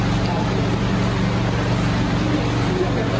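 A loud, steady low mechanical drone with a constant hum, like a motor running without change.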